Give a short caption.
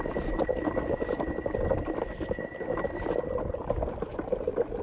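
Shallow water splashing and sloshing as a plastic toy tractor and its mud-loaded trolley are pulled through it.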